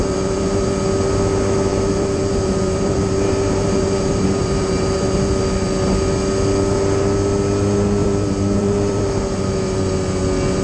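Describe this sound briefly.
Electric motor and propeller of a radio-controlled Korda Dethermalizer model airplane running steadily in flight, heard from a camera mounted on the plane: a steady whine over a rushing noise.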